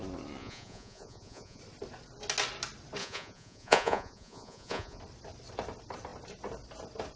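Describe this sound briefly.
Screwdriver work on the plastic back of an LCD: irregular clicks, scrapes and knocks as screws are taken out and the stand is taken off and set down on the bench.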